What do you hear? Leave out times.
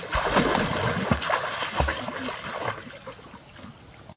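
Water splashing and sloshing as people wade waist-deep through a stream and feel about in it with their hands.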